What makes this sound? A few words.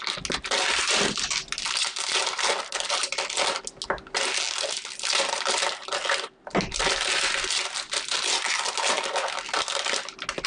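card pack wrapper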